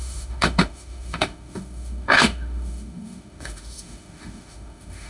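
A few scattered sharp clicks and knocks, the loudest about two seconds in, over a low rumble that stops about three seconds in.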